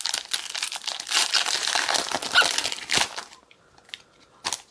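Foil Pokémon booster pack wrapper crinkling and crackling as it is opened by hand, for about three and a half seconds. A few light clicks from handling the cards follow near the end.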